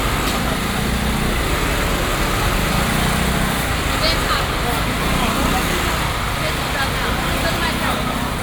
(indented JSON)
{
  "title": "Zhongyang N. Rd., Sanchong Dist., New Taipei City - Walking through the traditional market",
  "date": "2017-04-23 10:16:00",
  "description": "Walking through the traditional market, Traffic sound, Many motorcycles",
  "latitude": "25.07",
  "longitude": "121.50",
  "altitude": "14",
  "timezone": "Asia/Taipei"
}